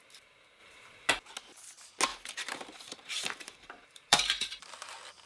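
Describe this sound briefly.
Packaging being handled on a wooden tabletop: a cardboard box is opened and moved, with several sharp knocks and taps.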